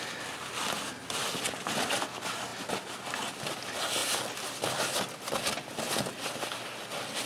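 A cloth shop rag rubbing and wiping over the top of a car battery, a run of irregular soft scuffs and rustles.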